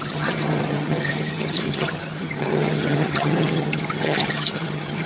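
Water splashing and sloshing as a hooked pike thrashes at the surface and a landing net is pushed through the water, with a few sharp splashes.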